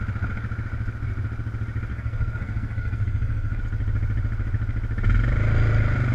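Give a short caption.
ATV engine running as the quad works through deep mud ruts, with a steady high note over the low engine sound.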